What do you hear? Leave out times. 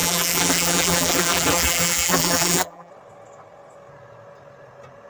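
Angle grinder with an abrasive disc grinding down a weld bead on a square steel tube joint: a loud, steady, hissing grinding noise.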